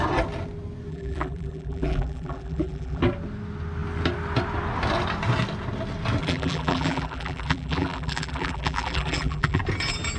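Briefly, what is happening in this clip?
Takeuchi excavator running steadily while its toothed bucket digs rocky soil. Repeated scraping, knocks and clanks of steel on dirt and stone sound over the engine drone.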